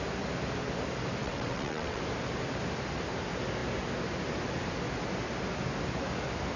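Steady, even rushing ambience of a large hotel atrium, with water running over the rocks of its indoor water feature.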